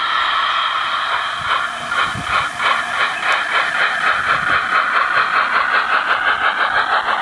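An O gauge model LNER A4 Pacific's DCC sound decoder plays steam locomotive exhaust: quick, regular chuffs with hiss, about four beats a second, as the engine hauls its train.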